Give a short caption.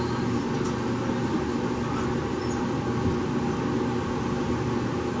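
Steady mechanical hum with a constant low drone and airy hiss, keeping an even level throughout, with a few faint soft ticks over it.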